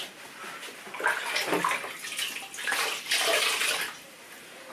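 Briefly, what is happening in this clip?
Cloth rubbing over a stainless-steel refrigerator door in many quick wiping strokes, with a few knocks and clatter.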